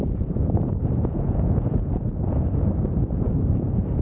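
Wind buffeting the microphone: a loud, steady, low rumble with no clear tones, and a few faint clicks.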